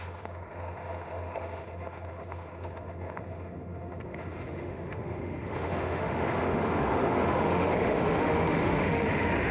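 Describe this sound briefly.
1/10-scale Redcat Gen 8 RC rock crawler working up loose gravel. First comes a run of sharp clicks and clatters of stones under the tyres.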